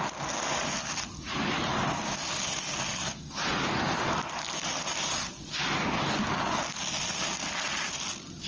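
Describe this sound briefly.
Dry crushed concrete grit and dust crunching and rustling as bare hands dig into the pile, scoop it up and let it pour back down. It comes in repeated handfuls with short breaks between them.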